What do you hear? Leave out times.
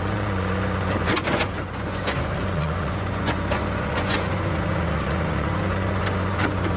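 Ford 555 backhoe running under load while its bucket digs roots out around a pine tree. The steady engine note steps up and down with the hydraulic work, with scattered knocks and clanks from the bucket and boom.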